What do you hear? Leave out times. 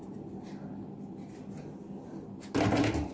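A run of short sharp clicks and rustles.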